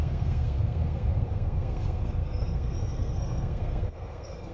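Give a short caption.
Diesel engine of a service bus heard from inside the passenger saloon.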